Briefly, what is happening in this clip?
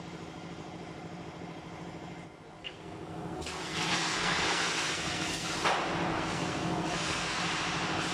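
Steel rebar cutting line machinery running: a steady hum under a hissing noise, with a few sharp metal clanks.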